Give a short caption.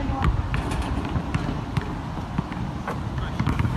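Basketball bouncing on an asphalt court: a string of single sharp thuds at uneven intervals.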